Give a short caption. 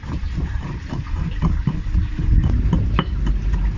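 Stone pestle pounding and grinding dry rice grains in a stone mortar: repeated knocks of stone on stone with gritty crunching as the rice breaks into powder.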